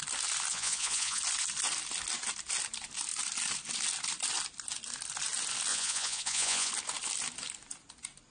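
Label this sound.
plastic bag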